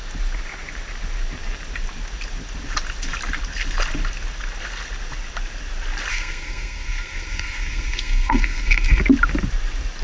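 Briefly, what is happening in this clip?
Water sloshing and splashing around a handheld camera being lowered into a shallow creek, over a low rumble of handling noise.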